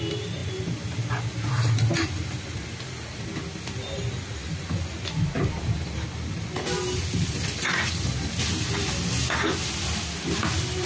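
Sliced onions and spices sizzling in hot oil in a black wok, stirred with a steel spoon that scrapes and clinks against the pan now and then. The sizzling gets louder about halfway through.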